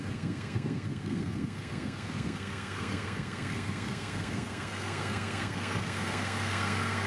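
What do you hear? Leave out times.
Diesel engine of heavy road-construction machinery running steadily with a low hum, gradually getting louder.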